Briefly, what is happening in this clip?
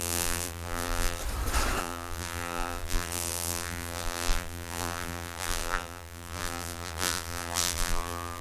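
Footsteps walking through dead leaves and twigs on a forest floor: irregular crunches and rustles with an occasional sharp snap, over a steady low rumble.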